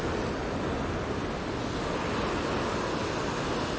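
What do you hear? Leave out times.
Rough sea surf breaking and washing around shore rocks: a steady rushing noise.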